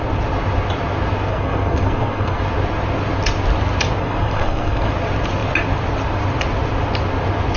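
Close-up eating sounds of a person chewing luchi with chicken curry: scattered sharp mouth clicks and smacks, the loudest a little past the middle, with fingers tearing the soft luchi.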